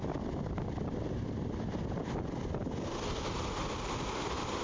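Wind buffeting the microphone over the steady rush of river water churning below a dam. The rushing hiss grows stronger about three seconds in.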